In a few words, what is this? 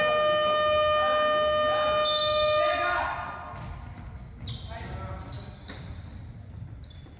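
scoreboard horn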